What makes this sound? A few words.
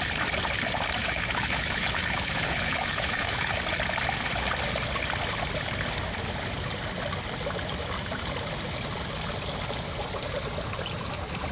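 stream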